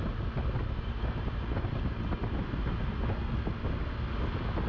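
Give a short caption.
Motorcycle running at cruising speed on the open road, its engine a steady hum under loud wind rush buffeting the microphone.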